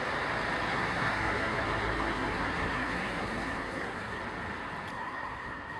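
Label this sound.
vehicle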